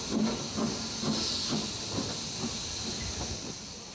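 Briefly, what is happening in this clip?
BR Standard 9F 2-10-0 steam locomotive starting its train: a steady hiss of steam.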